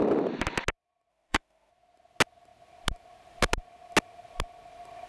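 Open-cockpit Tiger Moth biplane landing: a loud rush of wind and engine noise that cuts off about half a second in, then a faint steady hum broken by about a dozen sharp clicks at irregular intervals.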